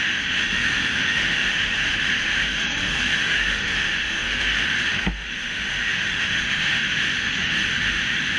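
Wind rushing over an action camera's microphone on a moving motorcycle, with a Yamaha YBR125's single-cylinder four-stroke engine running steadily underneath. A little over halfway through there is a brief knock and a short dip in the noise.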